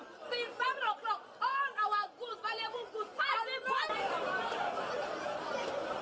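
A single voice speaking in short, rapid phrases for about four seconds, then a sudden cut to a steady background of crowd chatter.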